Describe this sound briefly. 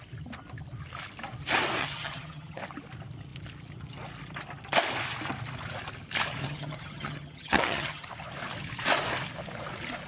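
Water being bailed out of a dammed, muddy ditch with a plastic bucket.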